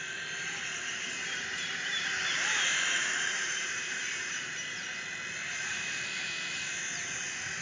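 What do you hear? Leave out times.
HobbyKing FP100 micro electric RC helicopter in flight.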